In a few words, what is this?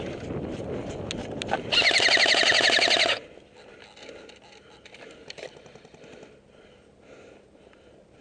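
airsoft gun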